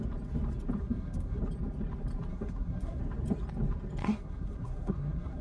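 Horse-drawn carriage on the move: hooves clip-clopping over a steady low rumble of the wheels, with irregular knocks and one sharper knock a little over three and a half seconds in.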